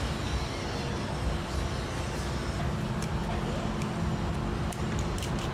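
Steady rumble of motor traffic with a low hum, and a few sharp clicks in the second half as a knife works the pumpkin's rind.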